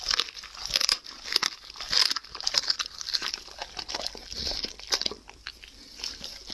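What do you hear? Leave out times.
A German Shepherd biting, tearing and chewing a roasted leg of meat on the bone, picked up close by a microphone. It makes a constant run of wet, irregular crunches and smacks.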